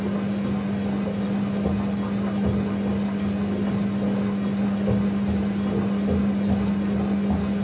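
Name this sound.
washing machine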